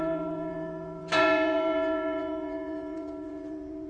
Sound effects > Other mechanisms, engines, machines
250702 08h01 Albi Eglise de la Madeliene - Bells
Subject : Recording the 8am church bells of Albi Madeleine. They ring around 08:00:55s Date YMD : 2025 July 02 Location : Albi 81000 Tarn Occitanie France. Sennheiser MKE600 with stock windcover P48, no filter. Weather : Small wind/breeze of air, grey sky 22° 84% humidity. Processing : Trimmed in Audacity. Notes : Tips : With the handheld nature of it all. You may want to add a HPF even if only 30-40hz.